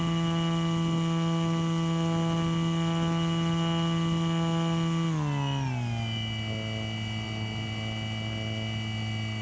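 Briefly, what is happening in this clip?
A paramotor's motor and propeller running as a steady, pitched hum.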